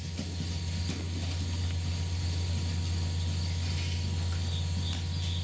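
A steady low hum that holds unchanged.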